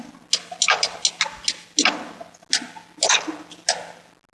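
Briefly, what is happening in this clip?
Computer mouse clicking faintly, in quick runs of several clicks with short pauses between.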